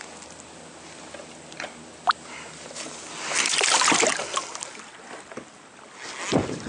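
A splash as a fish is slipped back into the sea by hand from a kayak, about three and a half seconds in. There is a short rising squeak before it and a dull bump near the end.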